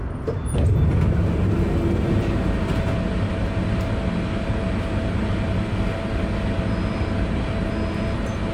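Inside a Bombardier Flexity tram: a loud thump about half a second in, then the tram's steady running noise with a steady tone held over it.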